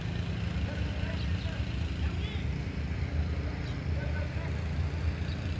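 Steady low rumble of city traffic, with faint voices in the background.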